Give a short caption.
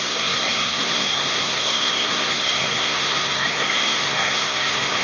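Belt-driven sawmill machinery running steadily, a loud even hiss with a steady high whine.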